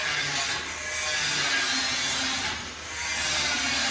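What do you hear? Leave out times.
Workshop machinery running: a steady low electric hum.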